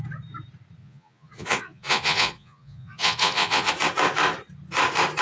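Small hammer driving nails into the wooden batten frame of a wire-mesh sand sieve: sharp taps in quick runs of several a second, with the longest run of about nine taps in the middle.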